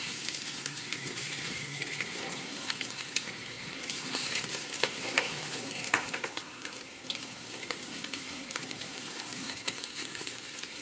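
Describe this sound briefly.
Pork chunks sizzling in hot oil as they brown in a pot.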